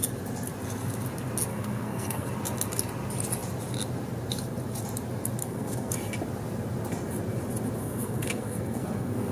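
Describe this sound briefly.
Small cardstock pieces of a paper toy toilet handled and fitted together by fingers: light, scattered clicks and crinkles of stiff paper, over a steady low hum.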